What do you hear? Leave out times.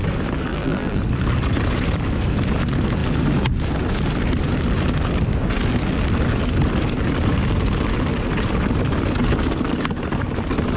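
Continuous rumble of a Kona Process 153 full-suspension mountain bike's tyres rolling fast over leaf-covered dirt and rocks on a downhill singletrack run, mixed with wind buffeting the microphone.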